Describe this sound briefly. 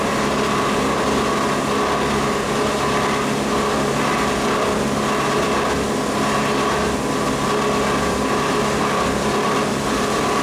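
Plastic film crushing and washing line running: a loud, steady machine drone with several constant tones and a low throb underneath.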